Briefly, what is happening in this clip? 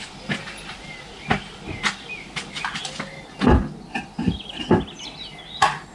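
Small birds chirping on and off, broken by a few sharp knocks.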